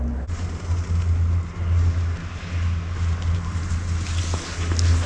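Steady low rumble with a hiss over it: wind buffeting the camera microphone.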